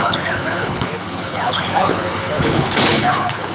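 A basketball bouncing, with a few sharp thuds, the loudest about three seconds in, over background voices.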